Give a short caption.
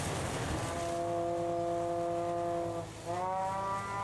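Fire engine running with a low engine rumble.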